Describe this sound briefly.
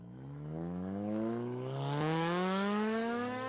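Several sports cars accelerating hard one after another, each engine revving up through the gears with a drop in pitch at every shift.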